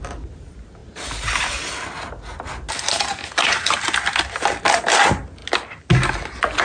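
Paperboard package of a microwave pad thai meal kit handled by hand: rustling and crinkling with sharp crackles, and a dull knock about five and a half seconds in.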